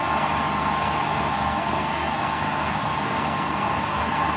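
Fire truck engines running steadily at idle: an even low engine pulse with a constant high whine on top.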